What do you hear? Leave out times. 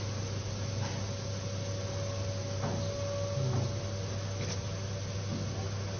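Steady hiss and hum of a crepe cooking on a hot griddle, with a faint steady tone underneath and a few light clicks.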